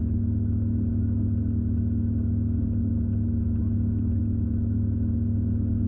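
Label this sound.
outboard motor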